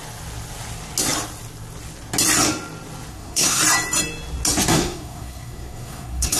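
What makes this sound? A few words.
spatula stirring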